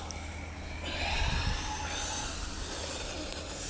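A person breathing out slowly through pursed lips in an ice bath: a long, soft, airy exhale that starts about a second in, over a faint low rumble.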